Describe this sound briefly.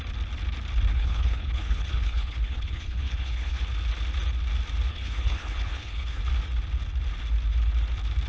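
Inside a car driving in heavy rain: a steady low rumble of engine and road noise, with the hiss of rain on the windshield and roof.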